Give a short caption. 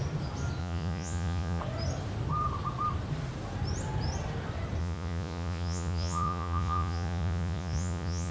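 Zebra dove (Geopelia striata) calling.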